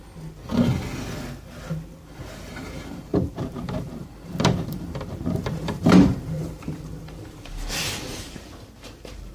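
Scattered knocks and rubbing against a wooden frame, with one sharp knock about five and a half seconds in and a brief scrape a little later.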